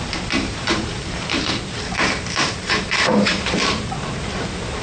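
One-handed rocker knife rocking down through a red onion, its blade knocking on a wooden cutting board in a run of irregular taps that stop about four seconds in.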